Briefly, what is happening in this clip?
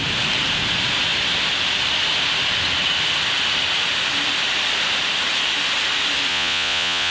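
Cloudburst rain pouring down in a steady heavy hiss, with rolls of thunder rumbling underneath.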